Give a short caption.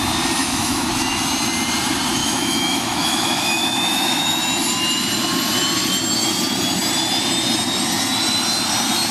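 Bell 206 JetRanger III's Allison 250 turboshaft engine running up after start, its turbine whine rising slowly and steadily in pitch as the main rotor gathers speed.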